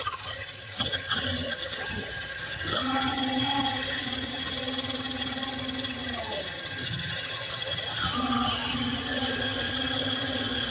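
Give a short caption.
Small electric motor of a motorized LEGO car whining steadily as it spins the wheels at speed.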